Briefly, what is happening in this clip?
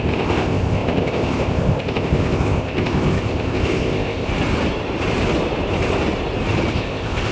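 Train rolling along the track: a steady rumble with an even clickety-clack of wheels over rail joints.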